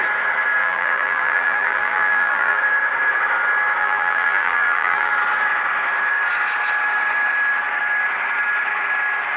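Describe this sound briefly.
Model trains running: a steady high whine from small electric motors and gearing over the rolling rumble of metal wheels on track, as a long train of coal hoppers and a diesel-hauled passenger train pass.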